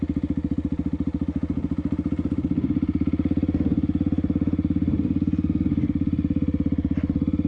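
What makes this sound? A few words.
motorcycle engine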